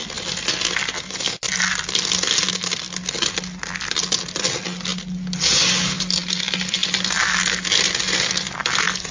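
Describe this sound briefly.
Dry, brittle shaved soap flakes and curls crunching and crackling as hands squeeze and press them: a dense run of rapid crackles.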